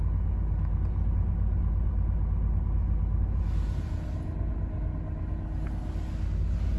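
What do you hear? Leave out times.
Cabin of a 2019 Acura NSX sitting in park with the car on, a steady low idle rumble.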